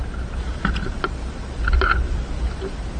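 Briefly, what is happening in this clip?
Gloved hands moving freshly caught fish around in a plastic tub: scattered sharp knocks and clicks.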